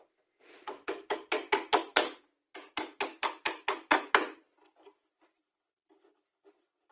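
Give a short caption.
Hammer driving a nail into a wooden block.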